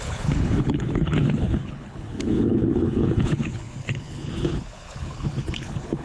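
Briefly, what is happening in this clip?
Wind buffeting the microphone over small waves washing onto a sandy shore.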